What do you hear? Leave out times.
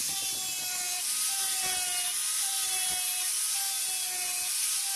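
Electric angle grinder running with its disc cutting into a wooden pool-table rail: a steady high whine with a tone that wavers as the disc bites into the wood.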